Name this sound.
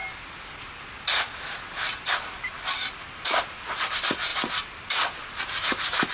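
construction work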